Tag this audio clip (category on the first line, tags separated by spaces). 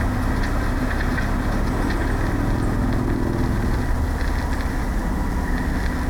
Soundscapes > Nature
field-recording phenological-recording raspberry-pi soundscape natural-soundscape weather-data alice-holt-forest Dendrophone modified-soundscape artistic-intervention sound-installation nature data-to-sound